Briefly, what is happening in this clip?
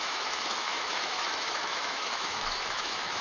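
Audience applauding: after a brief hush.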